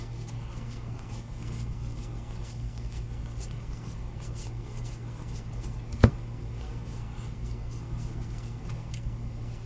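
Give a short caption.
2019 Topps baseball cards being flipped through one by one in the hands: faint card-on-card sliding with light ticks over a steady low hum.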